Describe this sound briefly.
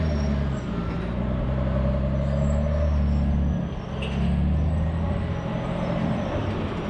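Diesel engine of a Volvo A30C articulated dump truck running under way.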